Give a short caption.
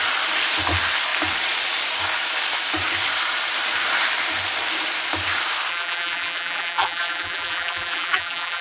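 Raw mango chutney frying in a kadai after water is poured in, sizzling.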